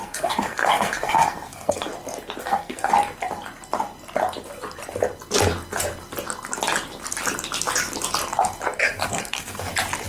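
Pit bull chewing chunks of raw cow kidney close to the microphone: a steady run of wet smacking chews in an uneven rhythm, with a few louder smacks.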